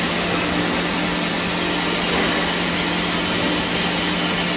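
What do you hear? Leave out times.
Large hydraulic moulding press and its power unit running in a factory: a steady machine hum with a constant low tone over a wash of workshop noise.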